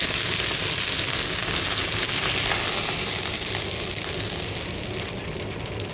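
Chicken thighs sizzling in hot oil and butter in a frying pan, a steady crackling hiss that fades toward the end. A single light tap about three and a half seconds in.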